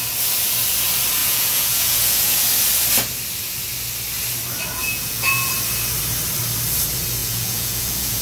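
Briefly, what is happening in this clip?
CNC plasma cutter torch cutting holes in thin 6061 aluminium sheet.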